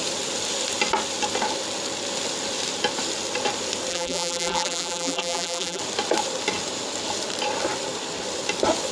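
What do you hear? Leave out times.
Tempeh cubes with sliced garlic, shallots and chilli frying in oil in a nonstick wok, a steady sizzle, while a nylon spatula stirs them and knocks against the pan in irregular sharp clicks.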